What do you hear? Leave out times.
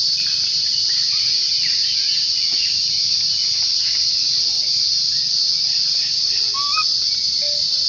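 Outdoor ambience: a steady high-pitched insect drone.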